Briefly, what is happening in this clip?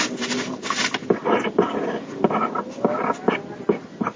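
Scrapes, light taps and small knocks of wooden pieces being handled at a workbench while wood glue is squeezed onto them from a plastic bottle and spread.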